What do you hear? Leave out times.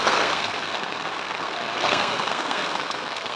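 Heavy rain falling on a camping tent, heard from inside: a steady rush that swells and eases in waves.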